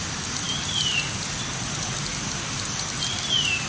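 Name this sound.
animal call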